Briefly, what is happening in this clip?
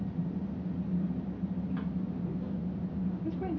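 Steady low hum of room noise.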